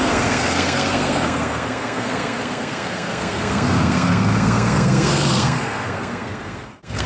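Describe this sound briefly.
Bugatti Veyron's quad-turbo W16 engine accelerating hard through a sports exhaust amid street traffic: three swells of engine note rising in pitch.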